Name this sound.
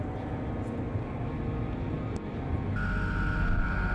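tractor engine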